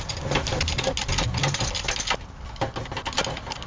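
Hydraulic bottle jack on a Harbor Freight shop press being pumped with its bar handle, a quick run of metallic clicks and rattles that thins out after about two seconds, as the press drives a rear axle shaft into its bearing and outer retainer.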